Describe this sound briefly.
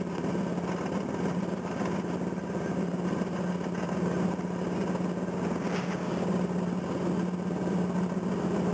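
Railroad motorcar (speeder) running steadily along the track, its small engine droning under a constant rattle of the car on the rails.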